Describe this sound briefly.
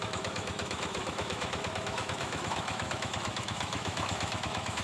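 Two-wheel hand tractor's engine running steadily with a fast, even chugging as it works the flooded rice paddy.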